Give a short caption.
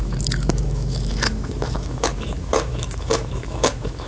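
Close-miked chewing of crunchy green papaya salad: a steady run of wet crunches and mouth clicks.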